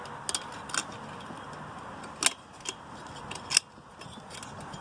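A sheet-metal heat shield clicking and scraping against the cylinder studs on a chainsaw's carburetor side as it is worked into place. About five sharp metallic clicks, the loudest a little before four seconds in, over a steady background hiss.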